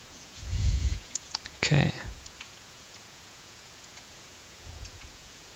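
A few faint clicks from working a computer, with a dull low thump about half a second in; otherwise near silence.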